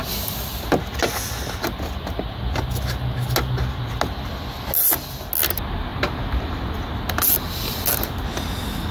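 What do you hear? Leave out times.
Black plastic zip ties being threaded and pulled tight through an aluminium mesh grille insert, with irregular clicks and short ratcheting zips.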